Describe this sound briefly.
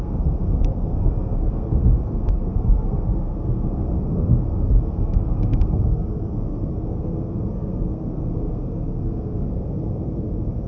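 Car travelling at highway speed: steady low road and tyre noise.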